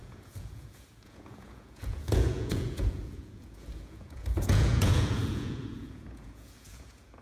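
A person thrown in aikido breakfalling onto padded tatami mats: two heavy thuds, about two and a half seconds in and just under five seconds in, each followed by a short rustle as the body rolls out. The second fall is the louder.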